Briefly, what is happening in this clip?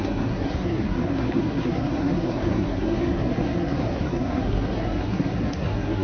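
Steady cabin noise inside an Airbus A320-232 airliner in flight on its descent to land: an even rush of airflow and engine hum, strongest in a low band, with no single events standing out.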